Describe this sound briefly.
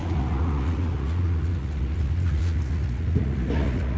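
Absima Sherpa RC scale crawler driving and climbing over rocks: its electric motor and gears whine, rising and falling with the throttle, over a steady low rumble.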